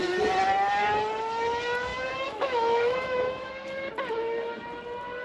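1990s Formula 1 car's engine revving hard as it accelerates, its pitch climbing steadily and then dropping sharply at two upshifts, about two and a half and four seconds in. The note grows fainter as the car pulls away.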